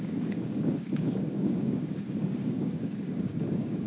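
Wind on the phone's microphone on an open summit: a steady, low rumbling noise.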